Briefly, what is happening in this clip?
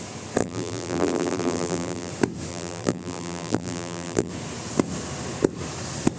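A coconut still in its husk being beaten with a hand-held stone.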